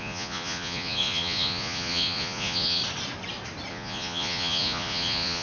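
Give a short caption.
A chorus of small songbirds chirping and twittering, coming and going in busy bursts.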